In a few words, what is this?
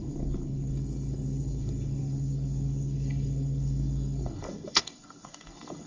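trolling motor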